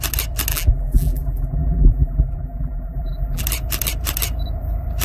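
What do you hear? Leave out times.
Handling noise on the recording phone or camera: scattered clicks and rustles in two clusters.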